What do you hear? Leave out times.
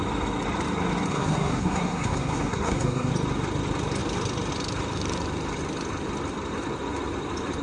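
Electric motor running under heavy load, driving a gearbox and belt-and-pulley train to an alternator: a steady mechanical running noise with a thin high whine. The gearing is too large for the small motor, and the drive belt is slipping.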